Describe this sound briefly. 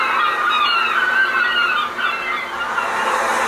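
A flock of birds calling over one another, a busy chorus of short squawks and cries.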